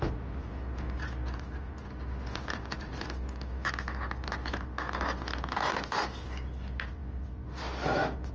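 Clear plastic toy packaging handled and pulled open by hand: crinkling and scraping of the stiff plastic box with scattered clicks, busiest and loudest a little past halfway, with a short rustle near the end.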